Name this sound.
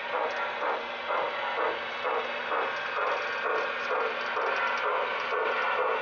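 model steam locomotive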